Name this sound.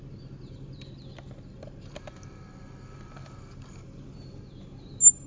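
animal chirp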